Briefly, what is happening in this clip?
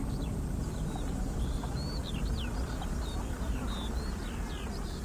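Low, steady rumble of a departing Boeing 747-400 freighter's four jet engines, slowly fading as it climbs away, with birds chirping over it.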